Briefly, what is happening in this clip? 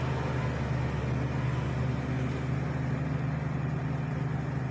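Shantui SD16 crawler bulldozer's diesel engine running steadily under load as the blade pushes soil, loud and close.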